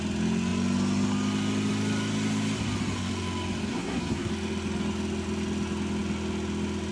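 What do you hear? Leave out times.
Portable fire pump engine idling steadily.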